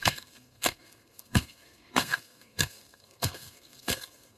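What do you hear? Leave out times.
Hand hoe chopping into dry, clumpy soil.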